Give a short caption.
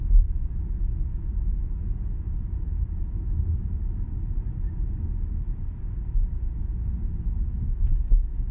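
Steady low rumble of a car driving on the road, heard from inside the cabin.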